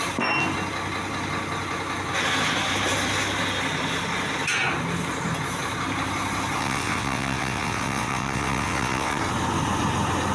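A vehicle engine running steadily in a repair yard, with two sharp knocks, one about half a second in and one about four and a half seconds in, the first leaving a brief ring.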